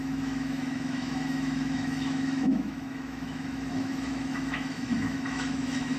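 A small engine running steadily with an even low hum, and a single sharp knock about two and a half seconds in.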